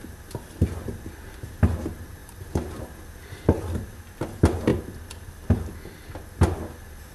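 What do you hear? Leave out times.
Wooden spoon knocking and scraping against the side of an aluminium pot while thick ground sesame and hazelnut paste is stirred to work in melting butter.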